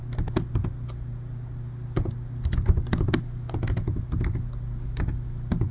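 Computer keyboard typing: faint, irregular key clicks as a formula is entered.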